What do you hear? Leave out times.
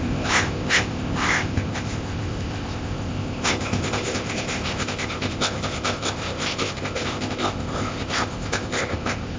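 Black Sharpie marker rubbing and scratching on watercolor paper as it fills in dark areas, faint.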